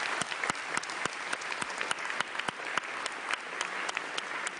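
Audience applauding, a dense, steady run of hand claps.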